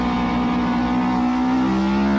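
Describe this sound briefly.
Racing CF Moto twin-cylinder motorcycle engine at full race pace, heard from the bike itself.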